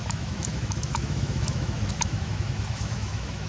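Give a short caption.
Dry leaf litter crackling with scattered sharp clicks as macaques move about on it, over a steady low rumble.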